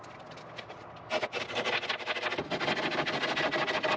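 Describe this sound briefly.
A portable sawmill's engine runs while oak is being milled, with scattered knocks and clatter.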